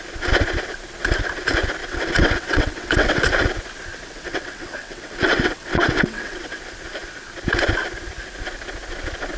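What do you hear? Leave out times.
Irregular knocks and thumps in the bottom of a small boat as a large landed cod is handled.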